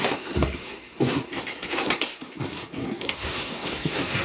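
Cardboard surprise compartments of a Barbie Color Reveal package being peeled and torn open by hand: irregular rustling, scraping and small taps, with a low thump about half a second in.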